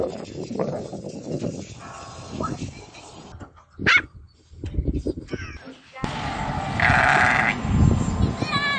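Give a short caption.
Pomeranian puppy barking in short, sharp, high-pitched yaps, about eight spread out, alarmed by a ring-toss toy that scares him.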